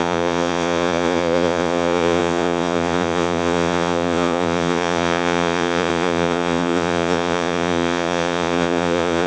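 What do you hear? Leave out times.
Passenger coaches rolling slowly past, moved by a TEM18D diesel shunting locomotive, with a continuous rumble and a steady hum.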